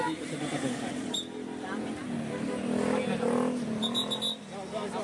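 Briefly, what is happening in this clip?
Several people talking in the open, with a motor vehicle engine running under the voices.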